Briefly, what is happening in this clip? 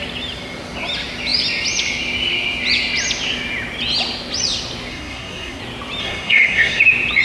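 Birds chirping and twittering.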